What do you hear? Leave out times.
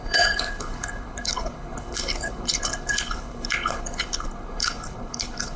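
A person chewing and slurping noodles and soup, close to the microphone, with many small wet clicks and a few short slurps.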